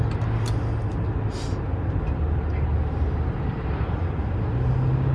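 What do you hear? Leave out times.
2008 Lincoln Town Car's 4.6-litre V8 heard from inside the cabin under acceleration, over steady tyre and road noise.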